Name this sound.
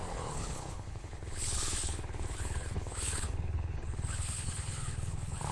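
dirt bike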